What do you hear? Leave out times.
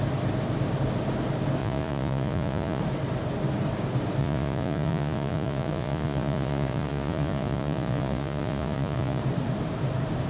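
Passenger train running, heard from inside a coach.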